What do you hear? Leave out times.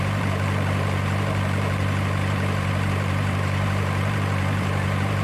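Heavy truck engine idling steadily, an even low drone that never changes speed.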